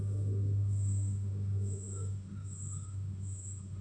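Outdoor background ambience: a steady low rumble, louder for the first two seconds, under a short high chirp that repeats about five times.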